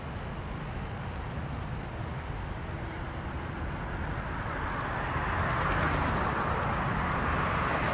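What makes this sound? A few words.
traffic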